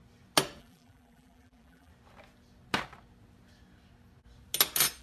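A metal saucepan and a cardboard box being set down on a glass-top electric stove: sharp clacks about half a second in and again about three seconds in, then a quick double clack near the end.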